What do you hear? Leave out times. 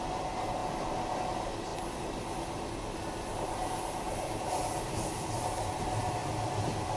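Passenger train running steadily along the line, heard from on board: a continuous rumble and rail noise with a couple of faint knocks.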